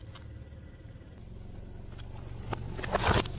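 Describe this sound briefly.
Car tyre rolling slowly over small objects and crushing them, crackling and scraping against the concrete over the engine's steady idle.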